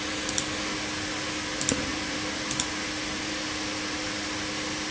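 Three faint computer mouse clicks, each a quick press and release, spread over a few seconds against a low steady hum.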